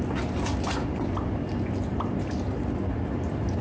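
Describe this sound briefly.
Raw chicken being cut with a kitchen knife and pulled apart by hand.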